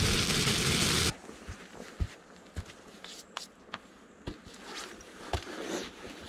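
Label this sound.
zipper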